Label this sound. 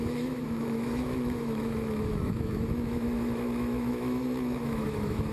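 quadcopter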